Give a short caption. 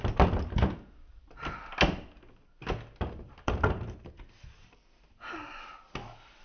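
Thumps and knocks against a wooden interior door.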